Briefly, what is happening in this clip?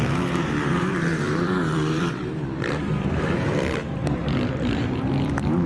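Motocross race bikes revving hard as several riders accelerate past, their engine pitch rising and falling with the throttle, over the steady running of other bikes around the track.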